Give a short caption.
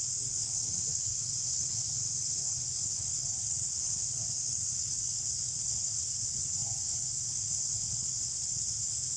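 Steady insect chorus in the forest canopy: an even, high-pitched hiss that never pauses, with a faint low hum underneath.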